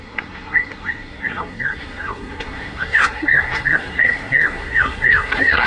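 An animal calling: a run of short, high, whistled chirps, two to three a second, starting about half a second in and growing louder from about two and a half seconds in.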